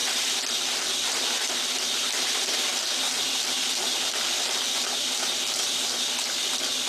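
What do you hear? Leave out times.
HEFTER ES 300 envelope sealing machine humming, with scattered clicks as envelopes are loaded into the feeder.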